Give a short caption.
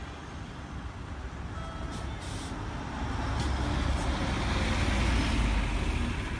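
Single-decker city bus driving past close by.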